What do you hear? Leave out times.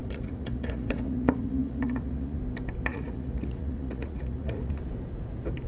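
Small metal clicks and ticks of a hex key and M3 bolts against an acrylic plate and motor as the bolts are screwed in and tightened, scattered irregularly, over a steady low hum.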